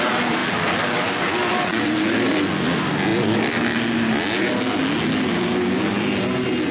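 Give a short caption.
A pack of 250cc four-stroke supercross bikes racing together, many engines revving up and down at once in overlapping, shifting pitches over a continuous din.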